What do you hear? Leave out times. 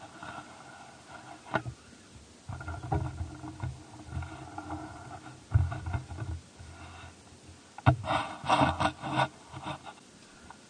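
Handling noise on the camera rig.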